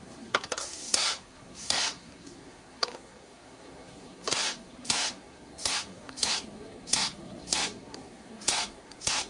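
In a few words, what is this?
gas torch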